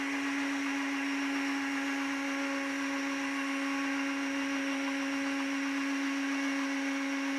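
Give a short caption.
Arno countertop blender running steadily at one speed, blending whole milk powder, sugar and boiling water into homemade condensed milk: a loud, even motor hum at one pitch over a whirring haze.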